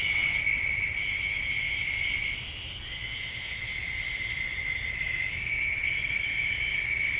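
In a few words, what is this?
insects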